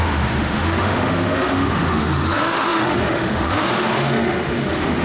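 Monster truck's supercharged big-block V8 revving hard, its pitch rising and falling over and over as the truck drives and climbs a dirt jump.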